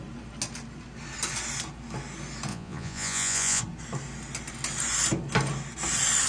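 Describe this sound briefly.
Hand-worked balloon pump on a coin-op clown balloon vending machine, pumped over and over to blow up a balloon.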